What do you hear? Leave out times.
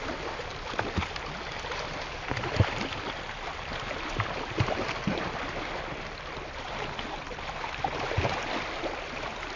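Shallow seawater lapping and gurgling among shoreline rocks.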